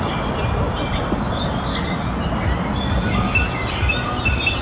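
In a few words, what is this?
bird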